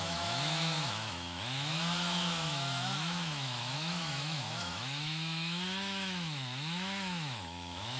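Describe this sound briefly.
Two-stroke chainsaw cutting cedar.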